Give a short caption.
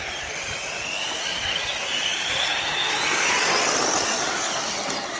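Radio-controlled rally cars racing on a dirt track.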